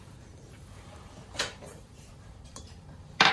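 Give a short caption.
Small glass prep bowls clinking and tapping against a stainless steel mixing bowl as spices and pastes are tipped in. The sharp clinks are scattered.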